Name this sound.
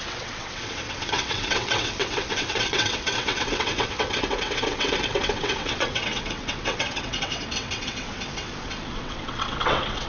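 frying pan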